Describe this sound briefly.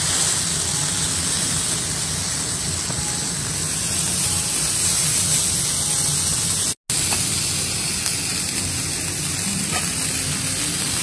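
Beef steaks sizzling steadily on a hot teppanyaki griddle.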